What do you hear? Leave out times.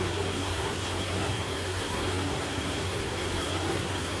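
Shvetsov ASh-82T fourteen-cylinder two-row radial engine of an Ilyushin Il-14T running steadily with its propeller turning: an even, unbroken low engine drone with a thin steady high tone over it.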